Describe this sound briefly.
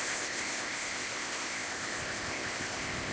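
Rain and wind of a derecho thunderstorm: a steady, even rushing hiss with no thunder.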